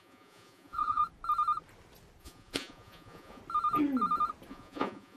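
Telephone ringing with a double-ring cadence: two rings, each a pair of short warbling trills, about three seconds apart.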